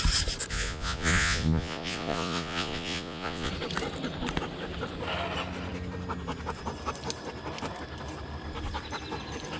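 A dog panting, with scattered clicks and crunches and a loud rustling stretch in the first two seconds.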